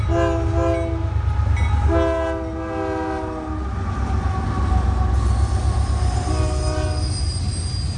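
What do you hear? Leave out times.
Union Pacific diesel locomotive blowing its multi-note air horn as it passes.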